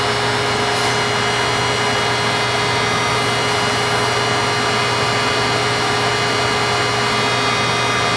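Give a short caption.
Steady electrical hum with a faint high whine, unchanging throughout.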